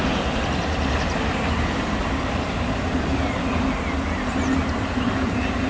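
Distant diesel engine of a Đuro Đaković–Jenbach shunting locomotive running steadily as it moves away: a low, even hum.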